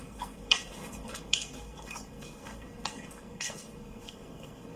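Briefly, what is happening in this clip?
Wooden spoon stirring meat in a large pot, with scattered knocks and clinks of spoon and cookware.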